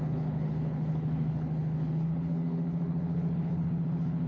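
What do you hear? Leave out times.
KiHa 54 diesel railcar's engine running steadily under power as the train pulls away from a station, heard from inside the car.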